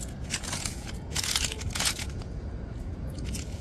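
A paper sign and a plastic packet of water balloons being handled, rustling and crinkling in several short crackles, the loudest about one and a half seconds in.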